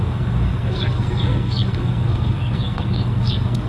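Small birds chirping over a steady low hum, with one sharp click about two and a half seconds in as a putter strikes a golf ball.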